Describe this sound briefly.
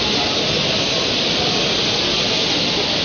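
Steady din of a bird-show hall: many small caged birds twittering together in a dense high chatter, with people talking faintly underneath.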